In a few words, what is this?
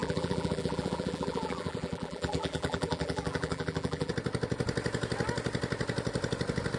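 engine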